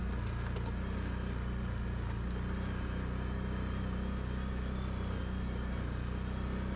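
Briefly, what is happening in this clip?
ATV engine running steadily as the quad is ridden along a dirt forest trail: a constant low drone with a faint high whine that comes and goes.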